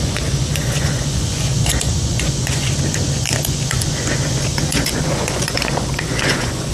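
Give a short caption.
Scattered light metallic clicks and scraping as a snap ring is worked into its groove on a Delphi CVC6 AC compressor clutch with snap ring pliers, over a low steady hum.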